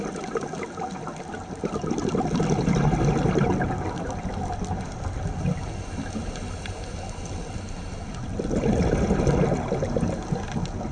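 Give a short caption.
Underwater sound of a scuba diver's regulator.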